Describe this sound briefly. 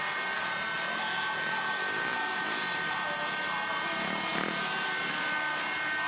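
Radio-controlled model helicopter's small nitro engine and rotors running at high revs in flight, a steady high-pitched mechanical whine.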